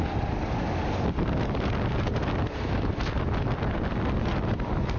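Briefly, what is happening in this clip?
Honda 270 cc single-cylinder four-stroke engine of a Sodi SR4 rental kart running hard at racing speed, with wind buffeting the microphone.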